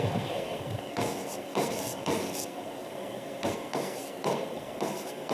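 A stylus tapping and scratching on the glass of an interactive touchscreen board while writing by hand. About nine sharp, irregular taps come roughly half a second apart, with faint scratching between them.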